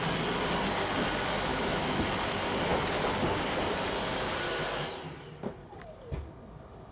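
A small vacuum cleaner running steadily and loudly, then switched off about four and a half seconds in.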